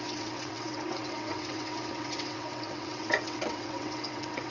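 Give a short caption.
Wooden spatula scraping and knocking against a nonstick pot while stirring ginger strips frying gently in oil, with a soft sizzle. A handful of sharp knocks stand out, and a steady hum runs underneath.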